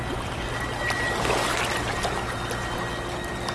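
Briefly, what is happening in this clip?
A large ship's engines droning low and steady, with rushing water that swells a few times.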